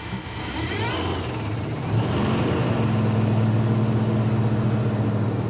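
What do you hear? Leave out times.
A truck's engine cranking over and over in extreme cold without catching, with a steady low drone through its loudest stretch.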